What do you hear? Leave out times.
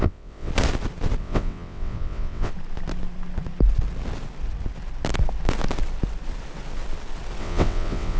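Wind buffeting the camera microphone as a constant low rumble, with many scattered sharp taps and clicks at irregular intervals.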